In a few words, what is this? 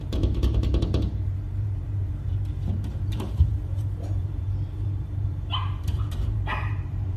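dog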